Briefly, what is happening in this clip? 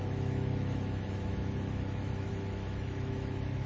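Steady low rumble with hiss, like road traffic.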